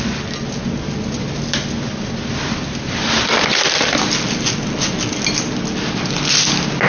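Kitchen plating and handling noises: a few light clicks and a short crinkling rustle about three and a half seconds in, with another couple of brief rustles near the end.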